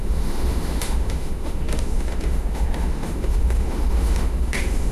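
Scattered light clicks and taps of hands and a small tool working on a road bike's front rim-brake caliper and its cable pinch bolt, over a steady low hum.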